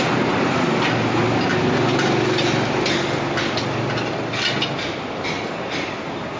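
Metal clicks and clanks from a paddy reaper's steel handle and frame being fitted together by hand, the sharpest click about two-thirds through. A low steady hum runs beneath and fades out about two-thirds through.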